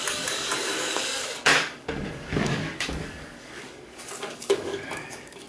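Cordless drill/driver whirring for about two seconds as it backs out a screw, then a sharp clunk followed by light knocks and rattles of parts being handled.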